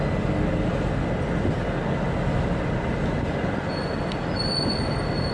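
Moored fishing boat's engine running steadily, a low rumble with a hum. About four seconds in, a thin high steady whine joins it.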